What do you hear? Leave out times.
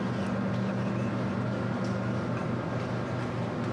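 Steady mechanical hum under a broad rushing noise.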